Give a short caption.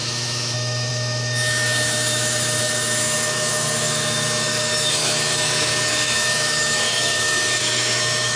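Table saw running steadily, its blade tilted to 45 degrees and ripping bevelled miter cuts through plywood. A steady motor hum sits under the hiss of the cut, which grows louder and softer as the work is fed through.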